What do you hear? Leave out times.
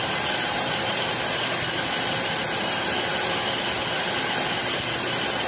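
CNC milling machine drilling metal parts, with a steady hiss from the mist coolant spray aimed at the drill.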